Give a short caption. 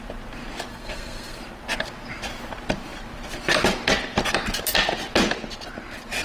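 Sharp clicks and knocks of an aluminium short-shifter bearing bushing and lever against a plastic shifter housing, as the bushing is pressed into place and the shift lever is worked back and forth.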